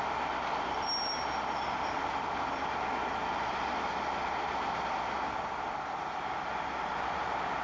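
Class 43 HST power car idling while standing at the platform: a steady diesel engine and cooling-fan drone. A brief faint high whistle sounds about half a second in.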